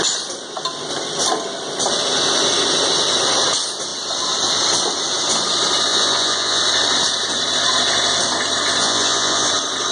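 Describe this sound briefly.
Automatic drilling machine running with its vibratory bowl feeder: a steady mechanical noise with small metal parts rattling, and frequent sharp clicks and clatters of metal.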